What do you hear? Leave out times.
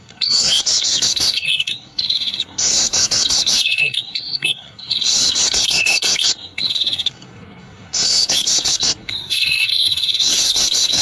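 Lure-call recording of the prenjak kepala merah, a small rufous-headed songbird: bouts of very rapid, high repeated chirping over a steady, high, insect-like buzzing trill, broken by a few short gaps.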